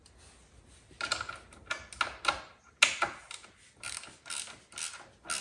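Hand ratchet wrench tightening a bolt on a motorcycle rearset shift linkage: short clicking ratchet strokes in quick succession, about two to three a second, starting about a second in.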